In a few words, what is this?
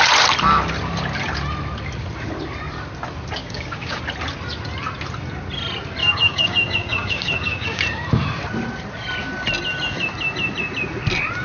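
water splashing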